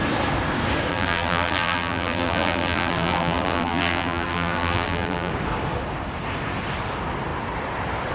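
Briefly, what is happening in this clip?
Airbus A319's twin IAE V2500 jet engines spooling up for takeoff.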